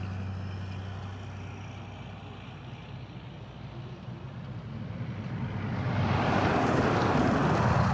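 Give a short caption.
Vehicles on a snow-covered interstate.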